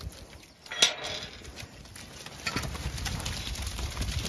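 A sharp metal clank about a second in, as a field gate is opened, then a flock of Zwartbles sheep hurrying out, many hooves trampling on a muddy lane, getting louder from about halfway through.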